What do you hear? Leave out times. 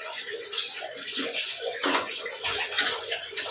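Water running steadily, with small knocks and clatter from wiping down the tiled wall and steel gas stovetop with a cloth.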